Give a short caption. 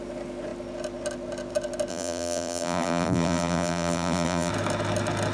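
Stylus being lowered onto a spinning shellac 78 rpm record.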